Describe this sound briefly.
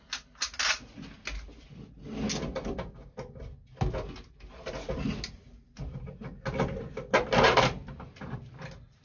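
Irregular clinks, knocks and scrapes of a bolt, washers and a seat-belt retractor being handled and set into place on the truck's rusty sheet-metal cab floor.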